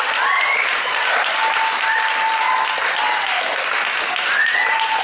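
Audience applauding loudly, with cheering voices rising over the clapping a few times.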